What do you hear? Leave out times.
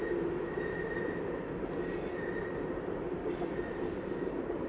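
Freight train tank cars rolling over a curved steel trestle bridge: a loud, steady rolling noise of wheels on rail. A thin wheel squeal comes and goes on the curve.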